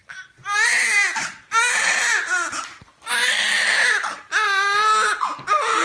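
A newborn baby with a cleft lip and palate crying: repeated high, wavering wails of about a second each, with short gasping breaks between them, starting about half a second in.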